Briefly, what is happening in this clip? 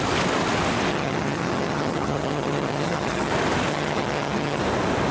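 Small waves washing onto a sandy beach.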